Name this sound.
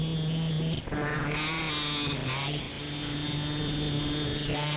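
drone tone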